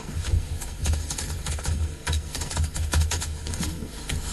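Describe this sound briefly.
Typing on a computer keyboard: quick, irregular key clicks with soft thumps, faint over a steady low hum of studio equipment.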